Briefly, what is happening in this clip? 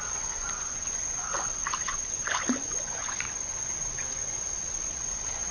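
Steady high-pitched insect chorus buzzing without a break.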